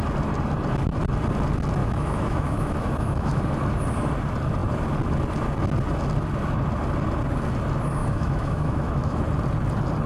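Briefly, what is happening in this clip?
Steady low road and engine drone inside the cabin of a Chevrolet Astra cruising on a highway at about 85 to 90 km/h.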